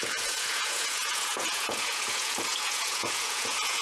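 Tomato paste and garlic frying in oil in a pan, a steady sizzle, as a wooden spoon stirs it, with a handful of sharp clicks. The paste is being roasted in the oil over medium heat until it is fully cooked down.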